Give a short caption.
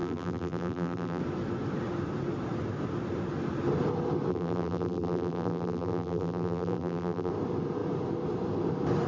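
Steady in-cabin noise of an Airbus A220-300 on descent: a continuous rush and hum from its Pratt & Whitney PW1500G geared turbofans and the airflow past the fuselage, with a few low held tones.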